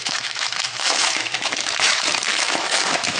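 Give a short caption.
Plastic wrapper of a trading-card pack crinkling and tearing as it is opened.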